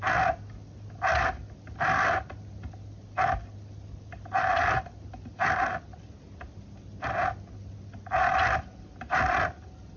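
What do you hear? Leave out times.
Close, audible breathing through the nose.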